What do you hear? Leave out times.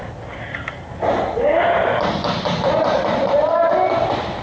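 People talking and calling out, not close to the microphone.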